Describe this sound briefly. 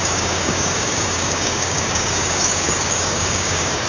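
Tropical forest ambience over an even hiss.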